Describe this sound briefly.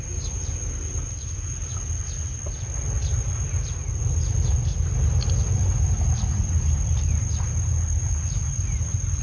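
Steady high-pitched drone of an insect chorus, over a continuous low rumble, with a few faint ticks.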